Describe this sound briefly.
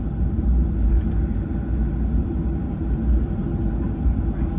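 Boeing 737-900ER cabin noise while taxiing, heard from inside the cabin: a steady low rumble from the idling CFM56-7B engines and the rolling airframe.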